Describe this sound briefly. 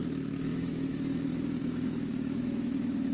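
Honda CBR1000RR SP's inline-four engine running through an SC-Project aftermarket silencer.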